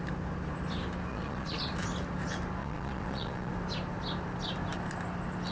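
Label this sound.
bird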